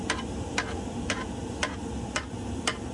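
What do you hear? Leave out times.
A hand tool beats a lump of hot cooked sugar candy against a large flat iron pan.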